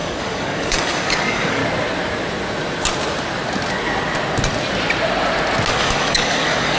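Badminton rally: rackets strike the shuttlecock five times with sharp cracks, the hits coming closer together toward the end, with a couple of brief shoe squeaks on the court over a steady arena hum.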